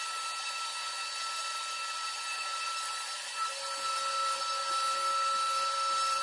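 Electric hand sander with dust extraction running steadily against a wooden table frame, a constant whine over a hiss of sanding. A second, lower steady tone joins a little over halfway through.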